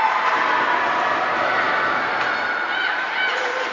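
Ice-rink game sound during play: a steady background of crowd noise with faint held tones and a couple of short pitched calls about three seconds in.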